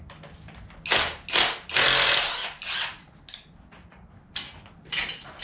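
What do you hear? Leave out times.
Hand tools knocking and clinking against engine parts during an engine teardown: irregular sharp clicks and knocks.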